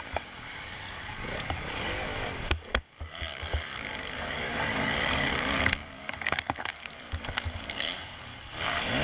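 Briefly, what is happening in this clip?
Onboard sound of a Honda motocross bike's engine under race throttle, the pitch rising and falling as it revs up and shuts off, with rushing noise on the camera microphone.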